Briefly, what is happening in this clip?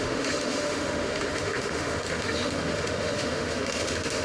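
Water boiling in a pot under a perforated steamer insert: a steady bubbling hiss scattered with small pops and crackles, over a low hum.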